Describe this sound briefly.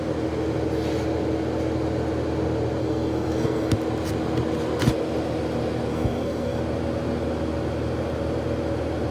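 MIG welding arc.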